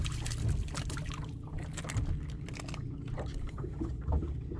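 Wind buffeting the microphone and small waves slapping a boat hull, with quick splashes and clicks as a small largemouth bass is reeled to the side of the boat and swung aboard, and a duller knock about four seconds in.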